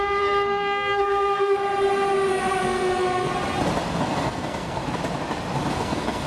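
A freight train passing through a station: the locomotive sounds one long steady horn note that fades out about halfway through, while the wagons' wheels rumble along the rails.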